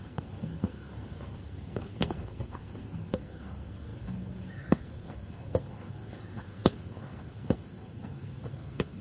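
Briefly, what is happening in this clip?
Badminton rackets striking a shuttlecock in a rally.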